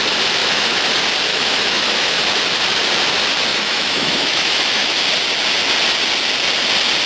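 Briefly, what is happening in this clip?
Mountain waterfall running at peak snowmelt runoff: a loud, steady rush of falling water.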